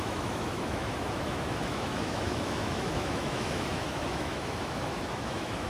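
Steady wash of ocean surf, mixed with wind noise.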